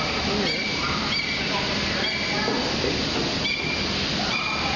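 Murmur of many voices over a steady rushing hiss. Short high chirps repeat roughly once a second.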